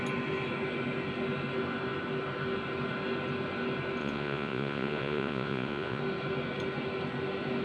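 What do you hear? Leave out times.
Steady machine drone with a few held tones, unchanging in level throughout.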